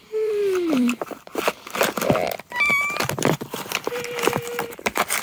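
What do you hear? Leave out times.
Plastic clicks and rattles as small scraps of trash are pushed into the hopper of a toy garbage truck. A high whining tone sounds several times.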